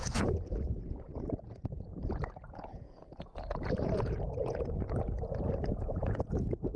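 Spray hissing and splashing over an action camera for under a second. Then the sound goes suddenly muffled as the camera plunges underwater, and water churns and bubbles around it.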